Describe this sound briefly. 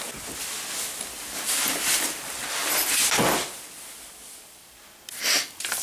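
An interior bedroom door opening and shutting.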